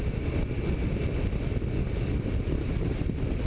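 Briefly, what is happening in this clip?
Kawasaki Versys motorcycle cruising at a steady speed: a constant low rumble of wind rushing over the camera microphone, with the engine running evenly underneath.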